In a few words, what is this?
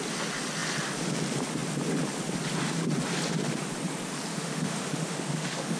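wind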